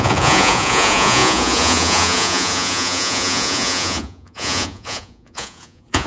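Cordless quarter-inch electric ratchet running steadily for about four seconds, spinning a 10 mm nut off a bolt. It then stops, and a few short knocks of metal parts on the steel bench follow.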